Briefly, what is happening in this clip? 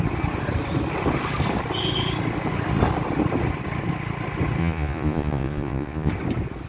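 Yamaha RX 100's two-stroke single-cylinder engine running steadily at road speed, mixed with wind rush on the microphone.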